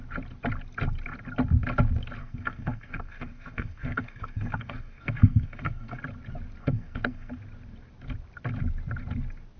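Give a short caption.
Small waves lapping and splashing against the bow of a paddled canoe moving through choppy sea water, in irregular slaps and swishes.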